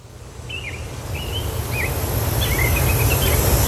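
Outdoor ambience fading in from silence about a second in: a low steady rumble with faint, scattered bird chirps.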